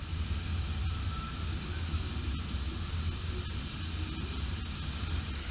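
Steady low rumble with an even hiss over it: the air and machinery noise of an automated car-body paint booth while robots spray a white body shell.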